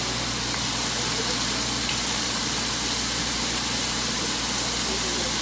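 Steady hiss of cooking on the stove: a large pot of soup simmering beside onion frying in a pan, with a single light tap about one and a half seconds in.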